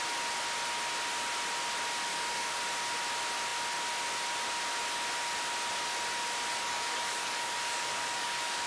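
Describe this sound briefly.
Airflow rushing past a camera mounted outside at the aft tiedown of a Mooney in flight: a loud, even hiss with a steady high tone running through it.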